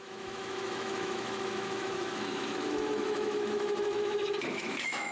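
Grizzly metal lathe running with a cutting tool biting into a thinly gripped aluminum fly-reel spool, a loud steady cutting noise. About five seconds in the sound changes: a few sharp clattering knocks and a high ringing tone as the poorly held part is torn out of the chuck.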